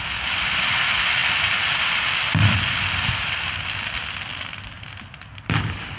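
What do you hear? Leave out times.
Aerial fireworks shells bursting in a display.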